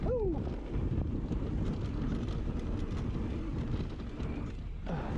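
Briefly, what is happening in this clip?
Mountain bike riding fast down a dirt singletrack trail: a steady loud rush of tyre and trail noise with wind on the microphone.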